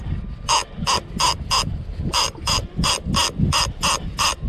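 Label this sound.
fishing reel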